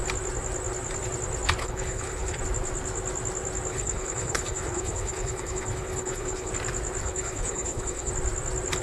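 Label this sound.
keyboard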